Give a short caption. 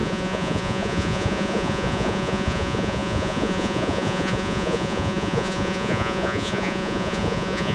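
Steady, loud noise on a Boeing 757-200ER flight deck during the landing rollout: engine and airflow noise mixed with the rumble of the wheels on the runway as the airliner slows down.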